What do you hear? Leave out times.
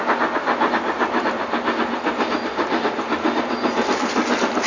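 Steam locomotive hauling a train of coaches, its rapid exhaust chuffs growing steadily louder as it approaches.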